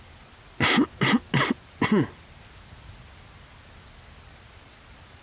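A man coughing four times in quick succession, the cough of someone sick, over a faint steady patter of rain.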